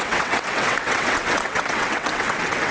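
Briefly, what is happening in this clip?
Crowd applauding, many hands clapping at once.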